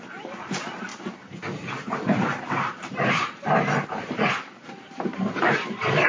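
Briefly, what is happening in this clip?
Two Siberian huskies play-fighting, making a string of short, irregular dog vocal noises and panting.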